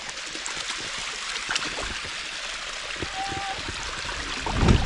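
Clear shallow sea water lapping and washing at the shoreline, with a few small clicks. Near the end, wind gusts buffet the microphone with a low rumble.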